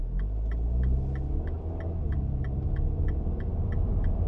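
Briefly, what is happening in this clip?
Car driving with a steady low rumble of engine and road.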